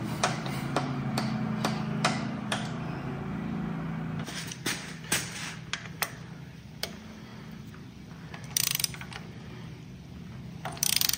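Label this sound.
milling machine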